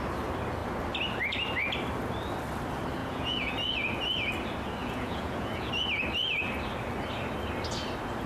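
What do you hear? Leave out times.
Small songbirds chirping.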